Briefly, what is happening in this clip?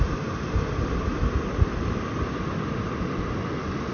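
Caspian Sea surf washing up a sandy beach: a steady rushing wash of small waves, starting abruptly after a moment of silence.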